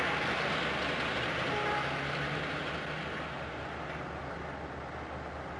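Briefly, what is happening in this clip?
A car horn sounds in quick runs of short toots.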